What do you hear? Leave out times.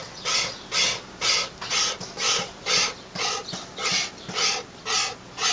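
A goat being milked by hand.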